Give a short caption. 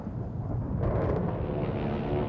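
Thunderstorm: loud rumbling thunder over rain.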